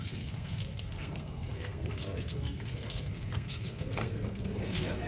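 Iron chains on a walking elephant's legs clinking and jangling, many irregular sharp metallic clinks as it steps.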